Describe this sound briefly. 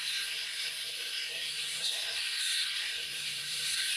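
Small rotary tool running with a steady whine as its fine bit drills through a pearl clamped in a vise. The pitch dips briefly a few times as the bit bites.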